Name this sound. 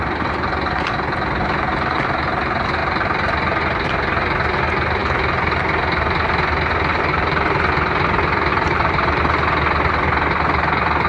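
truck engine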